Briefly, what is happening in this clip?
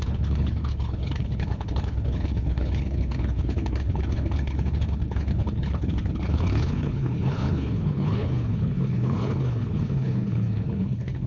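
A 565-cubic-inch big-block V8 with aluminum heads, headers and a big cam, in a boat's sterndrive installation, running loud on the trailer.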